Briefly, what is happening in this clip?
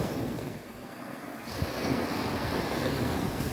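Small waves breaking and washing up over a sandy shore.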